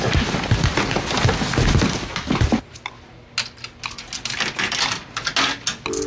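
Scuffling of two people grappling: a quick, dense run of thumps and knocks for about three seconds that stops abruptly. Then scattered small metallic clicks of coins being fed into a vending machine's coin slot.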